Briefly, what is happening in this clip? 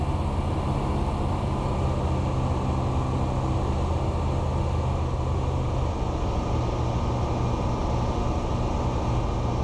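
Bristell light aircraft's piston engine and propeller heard from inside the cockpit, running steadily.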